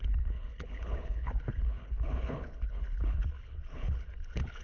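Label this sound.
water splashing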